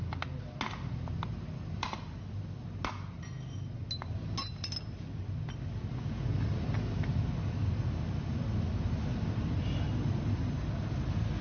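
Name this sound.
bearing drift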